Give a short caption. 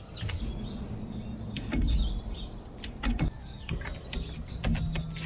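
Grease gun being worked on the grease nipples of the sawmill's shaft bearings: scattered clicks and knocks of metal on metal, with a few short squeaks.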